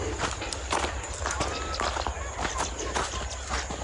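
Footsteps of people walking on grassy ground, soft irregular steps, with a faint short rising tone about one and a half seconds in.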